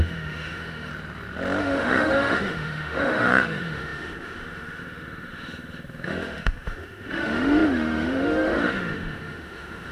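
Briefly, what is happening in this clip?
Motocross bike engine revving hard in repeated bursts, pitch climbing and dropping as the throttle is opened and shut between corners, with sharp knocks and clatter from the bike over the ruts.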